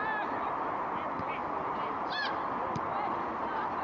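Brief high-pitched shouts from young players and spectators on a football pitch, the loudest a short call about two and a half seconds in, over steady outdoor background noise.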